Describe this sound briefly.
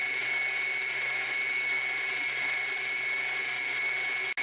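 Kenmore Elite Ovation tilt-head stand mixer motor starting up and running with a steady whine, beating butter and sugar as eggs are added.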